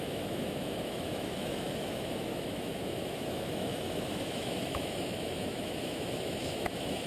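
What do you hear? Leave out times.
A waterfall and mountain torrent rushing steadily, an even roar of water.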